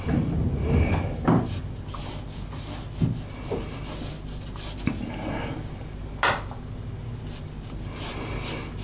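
Paintbrush scrubbing and brushing across textured watercolour paper as a blue sky wash goes on, faint, with a few soft knocks and one sharper click past the middle.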